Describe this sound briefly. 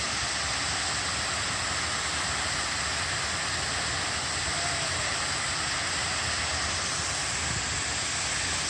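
Large river fountain jets spraying high and falling back onto the water: a steady, unbroken rushing hiss of water and spray.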